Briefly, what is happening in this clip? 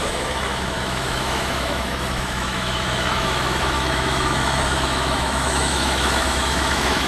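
Steady low drone of an engine running at a constant speed.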